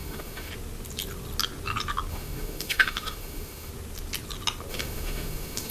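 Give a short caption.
Soft ASMR mouth sounds close to the microphone: irregular wet clicks and smacks of the lips and tongue.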